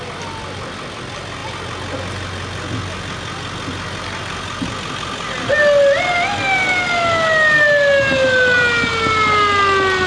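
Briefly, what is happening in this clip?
A pickup truck's engine runs as it passes slowly at walking pace.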